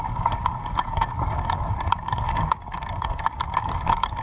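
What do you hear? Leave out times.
A bicycle ridden over a bumpy sandy forest dirt track: steady rumble with constant rattling and small knocks from the bike and its mounted camera, under a steady high hum.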